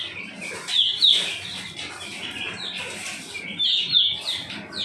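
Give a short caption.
A flock of young quail peeping.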